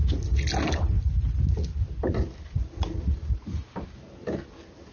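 A fishing net being paid out over the side of an aluminium boat: faint, irregular taps and small knocks of the net and its float line against the hull, fading toward the end.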